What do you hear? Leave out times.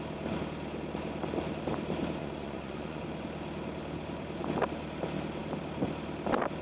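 A boat's engine running steadily at low speed.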